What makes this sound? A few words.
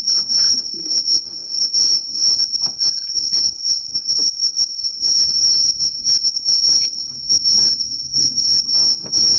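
insects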